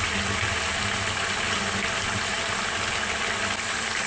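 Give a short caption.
Diced potatoes frying in hot oil in a pan: a steady sizzle and bubbling of the oil.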